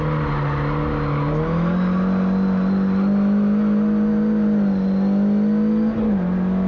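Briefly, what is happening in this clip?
Lada VFTS rally car's engine at high revs, heard from inside the cabin: the pitch holds steady.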